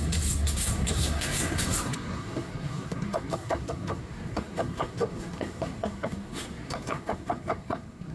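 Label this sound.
knife chopping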